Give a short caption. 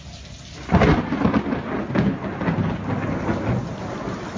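Thunderstorm.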